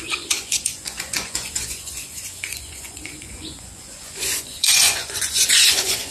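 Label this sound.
screwdriver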